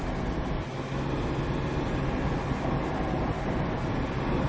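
Inside the cab of a Hyundai Porter 2 truck driving at road speed: steady diesel engine drone with road and tyre noise.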